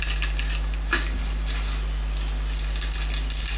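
Small plastic bag of spare printer parts rustling and crinkling in the hands, with one light knock about half a second in. A steady low electrical hum runs underneath.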